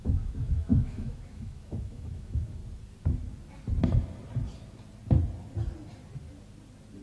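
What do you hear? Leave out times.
Irregular dull thuds and knocks of people moving about on a stage platform, most likely footsteps, picked up by the stage microphones.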